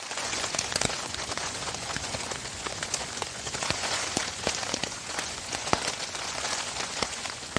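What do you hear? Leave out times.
Wind-driven rain pattering on a tarp shelter, with a low rumble of wind in the gusts.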